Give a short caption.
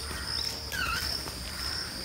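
Outdoor ambience dominated by a steady, high-pitched drone of insects, with a few short falling bird calls and faint footsteps on concrete.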